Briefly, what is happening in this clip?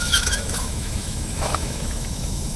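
Lightweight aluminium camping pot and lid clinking as they are handled.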